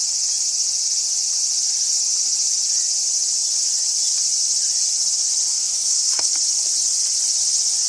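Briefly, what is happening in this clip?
A loud, steady, high-pitched buzzing drone from a chorus of insects.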